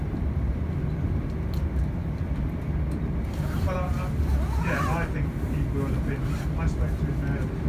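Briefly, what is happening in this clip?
Steady running rumble of a Class 170 Turbostar diesel multiple unit, heard from inside the passenger saloon as the train travels along the line.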